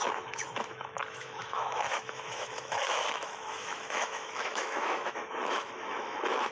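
Refrozen block ice thickly coated in matcha powder being bitten and crunched between the teeth, an irregular run of sharp cracks and crackles every half second or so.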